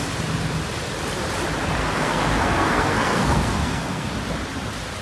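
Sea waves washing onto a beach, building to a louder wash about halfway through and then easing off.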